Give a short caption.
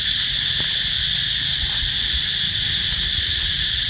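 Steady, unbroken chorus of insects droning in several high pitches, with a low rumble beneath and a few faint ticks.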